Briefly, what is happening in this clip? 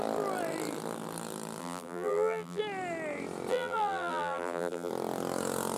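Small racing engines revving up and easing off again and again as the racers pass and slow after the finish, over a steady engine drone.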